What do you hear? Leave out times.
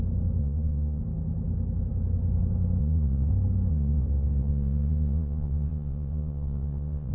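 Car driving, heard from inside the cabin: a steady low rumble of engine and road noise, with the engine's hum shifting up and down in pitch a few times.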